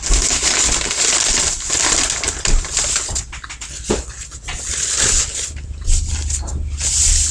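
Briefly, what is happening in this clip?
Paper food wrapper rustling and crinkling in short bursts.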